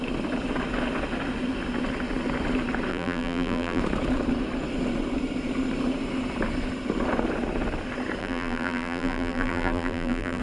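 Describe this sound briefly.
Mountain bike riding fast downhill on a dirt and gravel fire road: steady tyre rumble and rattle over the dirt, with wind buffeting the microphone and a steady low hum underneath.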